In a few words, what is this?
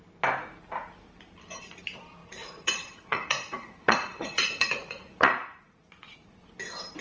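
fork on bowl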